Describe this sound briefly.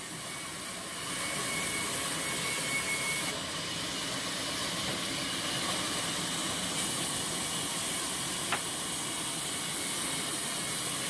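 Belt-driven sawmill saws running steadily with a loud, hissing machine whir.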